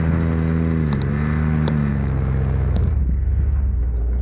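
Paramotor engine running, its speed rising and falling a couple of times as the throttle is worked, then dropping away about three seconds in as the pilot throttles back for an emergency landing.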